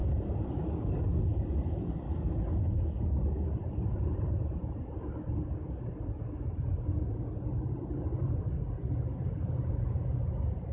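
Steady low rumble of background noise with a faint hum.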